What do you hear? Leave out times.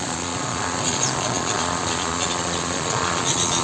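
Steady rural outdoor ambience: an even background hiss over a constant low hum, with faint insect sounds and a few short high chirps here and there.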